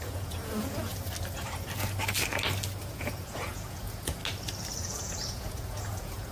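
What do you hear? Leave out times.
A dog panting faintly over a low steady hum.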